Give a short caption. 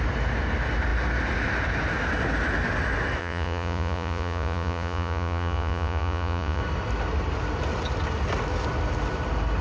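Diesel engine of a Doosan wheeled hi-rail excavator running steadily with a low rumble while the machine works on the track.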